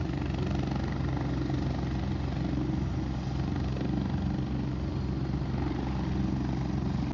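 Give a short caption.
Large turbine helicopter lifting off and climbing away.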